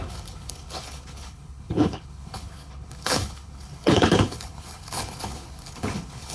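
Plastic wrapping crinkling and rustling in irregular bursts as packets of nylon stockings are handled and pulled from a cardboard box. The loudest rustle comes a little past three and a half seconds in.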